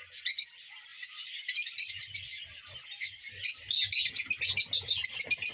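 A flock of lovebirds, green ones and yellow lutinos, chirping: a dense chatter of rapid, high, short chirps that grows busier about halfway through.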